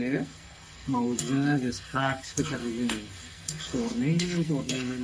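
A metal spatula stirs and scrapes food sizzling in an iron wok, with a few sharp clinks. Louder, held, voice-like pitched notes sound over it.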